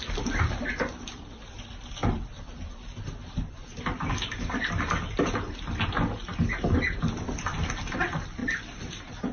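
Domestic ducks giving short, soft calls, scattered irregularly, with small clicks between them.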